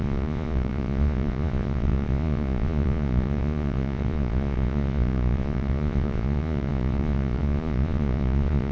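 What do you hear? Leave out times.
Air vent blowing steadily: a constant rush of air with a low rumble and a faint steady hum running under it.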